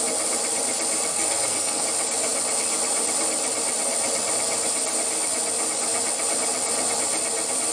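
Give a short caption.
Milling machine fly-cutting the face of a metal block under power feed: the spindle and cutter run steadily with a fast, even ticking. This is a facing pass to flatten the block.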